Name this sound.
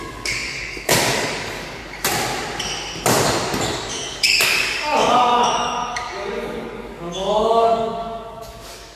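badminton racket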